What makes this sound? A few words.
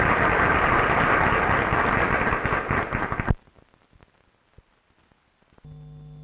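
applause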